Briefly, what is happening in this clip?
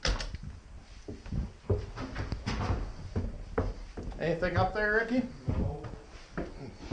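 Scattered knocks and bumps of wooden doors and cupboards being handled in an empty house.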